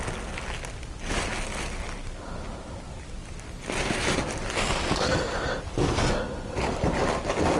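Plastic wrapping crinkling and rustling as shrink-wrapped plastic model sprues are handled in a cardboard box, quieter at first and louder from about halfway through.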